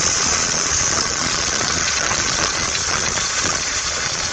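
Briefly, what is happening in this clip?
Steady running noise of a vehicle driving on a wet road, heard from inside the moving vehicle: engine hum mixed with the hiss of tyres on wet tarmac.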